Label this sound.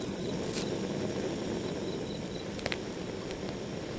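cricket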